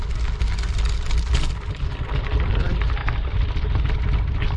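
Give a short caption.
Steady low wind rumble on a moving camera's microphone, with irregular scuffing and crunching of footsteps on the trail.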